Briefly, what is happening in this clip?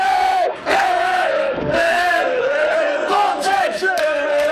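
A group of boys chanting loudly in unison, a drawn-out football-terrace chant of long held notes with no clear words.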